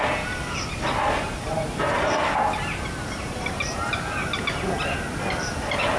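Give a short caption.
Birds calling.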